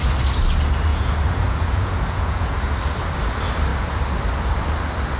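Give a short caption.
Outdoor background: a steady low rumble.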